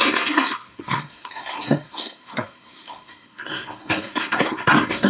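Cardboard and packaging being handled: irregular rustling, scraping and crinkling with scattered sharp knocks and clicks, the sharpest knocks near the end.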